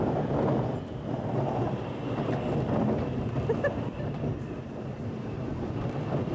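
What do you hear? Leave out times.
Zierer family roller coaster train running along its steel track, heard on board: a steady rumble of the wheels on the rails.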